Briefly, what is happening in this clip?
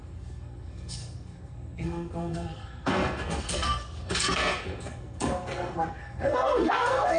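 Kitchen handling sounds: a few light knocks and clicks over a low steady hum.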